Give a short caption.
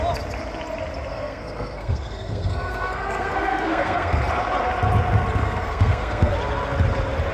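Game sound from an indoor basketball court: a basketball bouncing on the wooden floor and players' voices calling out in the hall.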